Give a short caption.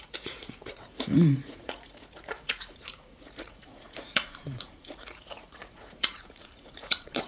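Close-miked chewing and biting on a grilled pork chop, with many short, scattered wet mouth clicks and crunches.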